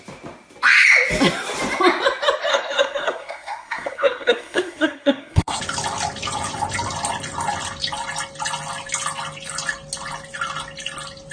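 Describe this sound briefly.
A toilet flushing, pushed by a cat's paw on the flush handle.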